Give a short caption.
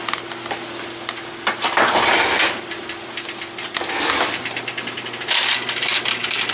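Handling noises at an oven: irregular clicks, clatters and scraping as a baking tray holding a TV circuit board is taken out of the oven and set on the stovetop.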